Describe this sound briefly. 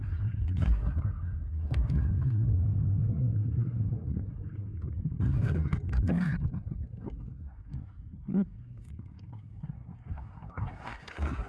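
Muffled underwater sound in a swimming pool.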